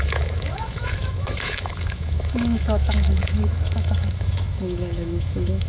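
Metal ladle stirring cabbage in broth in a large stainless-steel pot: liquid sloshing, with a few sharp clinks of metal against the pot, over a steady low rumble.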